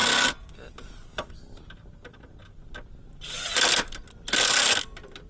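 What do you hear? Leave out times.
Cordless Ryobi drill driving the T30 screws of a Can-Am X3's CVT clutch cover back in, running in four short bursts in two pairs, with light clicks between.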